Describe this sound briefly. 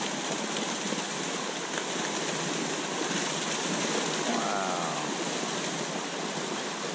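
Steady rush of river water pouring over a low weir and tumbling around boulders: a continuous whitewater sound with small swells in loudness.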